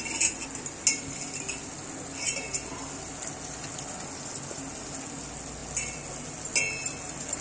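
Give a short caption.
Steel spatula clinking and scraping against a steel kadai as raw prawns are stirred into a thick tomato gravy.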